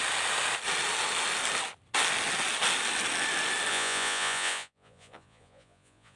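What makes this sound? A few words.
jigsaw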